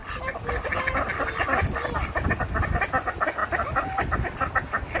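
A flock of ducks, white domestic ducks and mallards, calling with many short quacks in quick succession, a busy chatter that never stops.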